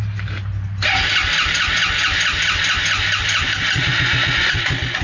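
1996 Suzuki King Quad 300's single-cylinder four-stroke engine being cranked on its electric starter, then catching and running just barely, on fuel that had worked its way down into the carburetor during cranking.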